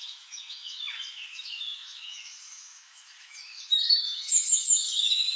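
Birds singing: a busy mix of high chirps and warbling calls, louder from about halfway through, with a high, thin held note near the end.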